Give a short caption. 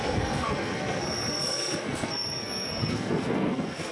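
Intermodal freight train of container flat wagons rolling steadily past: a continuous rumble of wheels on rail with repeated clicks over rail joints.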